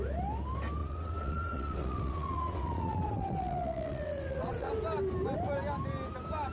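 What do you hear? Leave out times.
Fire engine siren wailing, heard from inside the cab.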